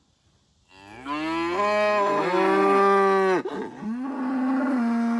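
A cow mooing twice, loud and long: the first moo rises in pitch about half a second in and is held, and the second is lower and steady and cuts off suddenly near the end.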